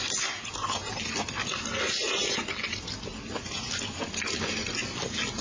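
Close-up mouth sounds of eating raw sweet shrimp: irregular wet sucking, smacking and chewing clicks.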